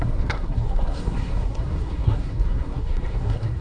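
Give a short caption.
A 1999 Ford Econoline E350 van with a V10 engine being driven slowly over a rough sandy trail. There is a steady low engine and tyre rumble.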